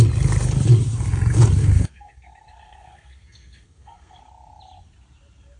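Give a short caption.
A lion roaring.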